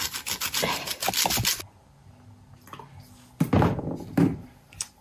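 A handheld zester grating a lemon's peel in quick, rapid scraping strokes, stopping about two seconds in. Nearly two seconds later come a couple of short, dull thumps as a hand works into the flour in a plastic bowl.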